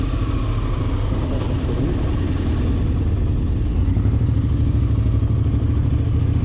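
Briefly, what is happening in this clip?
Honda X-ADV's engine running at riding speed under steady wind rush, its pitch rising and falling a few times as the motorcycle speeds up and slows.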